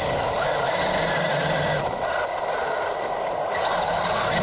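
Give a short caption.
Traxxas UDR radio-controlled desert truck driving over grass, heard from a camera mounted on the truck: its brushless electric motor whines, coming and going and shifting in pitch with the throttle, over a steady loud rush of wind and tyre noise.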